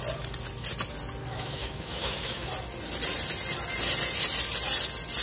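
Rustling and crackling as the camera body and its packaging are handled, over a steady hiss and low hum.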